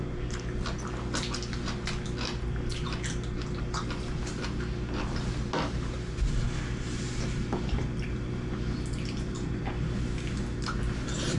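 Eating at a table: small scattered clicks and taps of a spoon and chopsticks against ceramic bowls, with chewing, over a steady low hum. Two louder knocks come a little past halfway.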